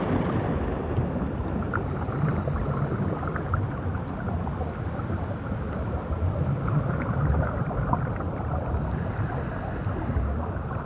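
Steady watery ambience with faint scattered crackles.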